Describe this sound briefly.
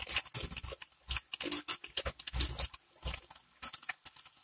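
Hot cooking oil crackling and spitting in irregular fits as handfuls of sliced okra are dropped into a pot to fry, with soft pattering of the pieces landing.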